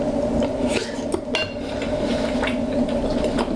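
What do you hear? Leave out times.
King crab claw shells being cracked and picked apart while eating, a run of irregular sharp clicks and cracks of shell and utensils, over a steady hum.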